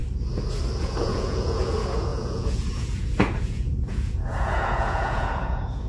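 A woman's slow, deep breathing while lying face down in a diaphragm-strengthening 'crocodile breath' drill: a long breath drawn in through the nose, then a breath let out through the mouth. A single short click comes between the two breaths.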